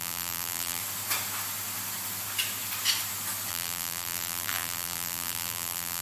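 A few light, sharp clicks of steel tweezers touching the small parts of a Seiko 7S26B automatic watch movement during reassembly, four or so spread through, the loudest about halfway, over a steady hiss and low hum of room tone.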